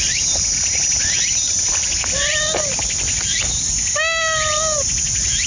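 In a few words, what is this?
cat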